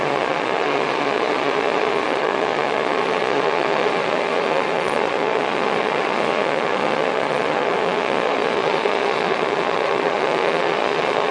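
Steady whir of ventilation machinery with a faint hum.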